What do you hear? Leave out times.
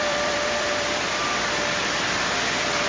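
Car wash tunnel.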